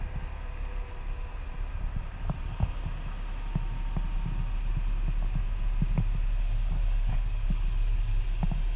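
CAT 950H wheel loader's diesel engine idling with a steady low rumble that grows somewhat louder, with scattered light knocks and clicks from the camera being handled.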